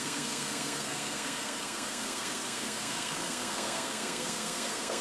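Steady hiss of compressed air escaping from the gap of a pressurised air bearing as the bearing cap is slid down over the spindle shaft.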